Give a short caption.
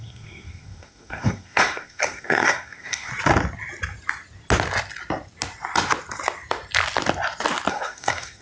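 Plastic shrink wrap on a Blu-ray case crinkling as the case is handled, with irregular sharp clicks and taps of the case and its contents.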